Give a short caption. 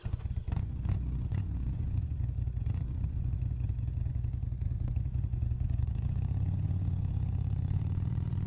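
Harley-Davidson V-twin motorcycle engine starting up.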